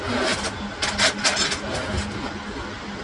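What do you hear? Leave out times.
Kitchen clatter.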